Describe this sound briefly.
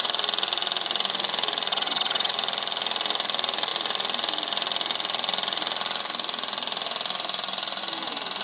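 Steam donkey engine running, a steady hiss of steam with rapid mechanical clatter.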